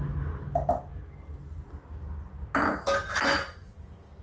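Kitchenware clattering: two loud clatters close together about three seconds in, with a few faint knocks before them.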